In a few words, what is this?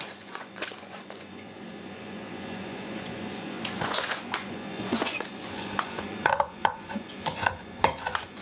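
plastic bag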